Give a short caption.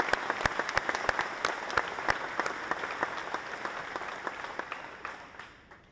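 Audience applauding.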